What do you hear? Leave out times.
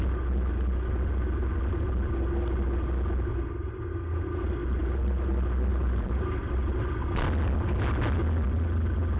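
Predator 212 single-cylinder engine in a VW Baja Bug running steadily under load off-road, with a heavy low rumble.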